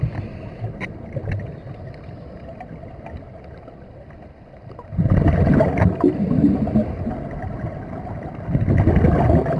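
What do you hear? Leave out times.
Scuba regulator breathing underwater.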